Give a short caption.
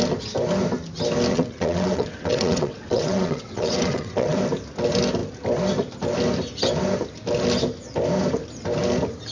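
Top-loading washing machine agitating a load of clothes in soapy water.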